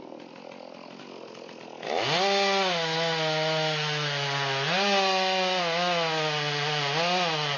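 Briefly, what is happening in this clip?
Chainsaw idling.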